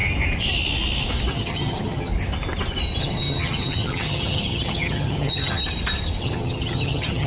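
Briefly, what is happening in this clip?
Birds chirping and calling in the garden trees, short high notes repeated in quick runs, over a steady low rumble.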